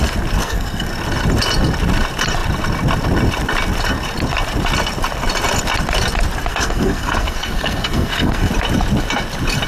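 Raleigh Ascent 26 mountain bike rolling over a bumpy dirt track: irregular clicks and rattles from the bike over a steady low rumble of wind buffeting the chest-mounted microphone.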